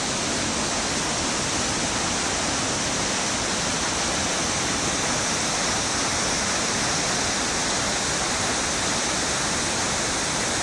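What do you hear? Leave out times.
Muddy river in flood rushing in whitewater rapids over and between boulders: a loud, steady rushing of water.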